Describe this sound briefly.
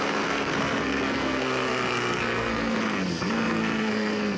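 Ducati sportbike's V-twin engine running hard at high revs with heavy wind rush, the engine pitch drifting up and down through acceleration and corners.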